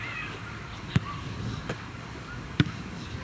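Two sharp thuds of an Australian rules football being kicked, about a second and a half apart, the second the louder.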